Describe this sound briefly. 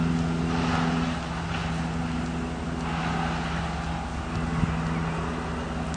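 A steady engine hum that swells and fades at intervals.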